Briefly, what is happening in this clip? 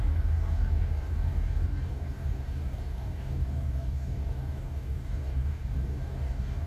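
Two CSX diesel-electric locomotives running with a slow-moving freight train, a loud steady low engine rumble.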